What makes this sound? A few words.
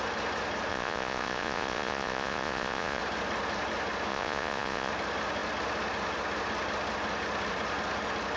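diesel engine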